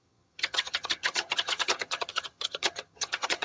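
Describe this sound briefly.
Computer keyboard typing.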